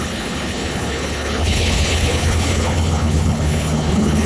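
Automatic cotton candy vending machine running as it spins candy floss onto a stick: a steady low motor hum that grows louder about one and a half seconds in and again near the end, with a short burst of hiss about two seconds in.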